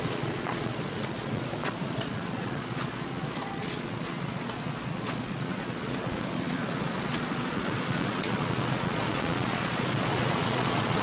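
Steady, high insect drone in the foliage, with short high insect notes repeating about twice a second, over an even hiss. A sharp click comes about a second in and another later on.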